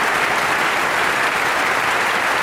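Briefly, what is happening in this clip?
Large concert audience applauding steadily.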